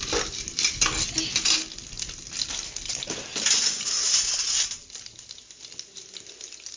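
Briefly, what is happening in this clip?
Spatula and spoon scraping and stirring popcorn kernels around an aluminium pressure-cooker pot, the kernels rattling against the metal while the oil sizzles as they heat before popping.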